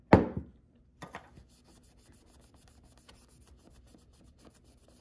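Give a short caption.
A cotton pad rubbing and scraping along the metal rails and slider of a dismantled Alps K-series fader, wiping off dirt and crud. The rubbing is faint.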